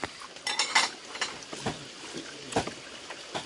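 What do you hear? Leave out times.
Kitchen utensils clinking and knocking against pots and dishes in scattered strikes.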